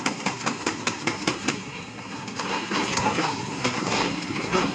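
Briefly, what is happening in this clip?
Excavator-mounted hydraulic breaker hammering reinforced concrete.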